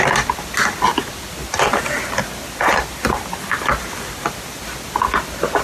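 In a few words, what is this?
clicks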